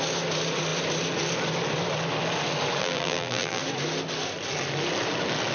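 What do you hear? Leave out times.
Several demolition derby vans' and trucks' engines revving loudly at once, their pitches rising and falling as they accelerate and back off across the dirt arena.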